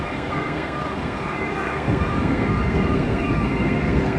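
Wind buffeting the microphone during a crane lift, with a faint steady whine from the shore crane's drive machinery; the low wind rumble gets louder about two seconds in.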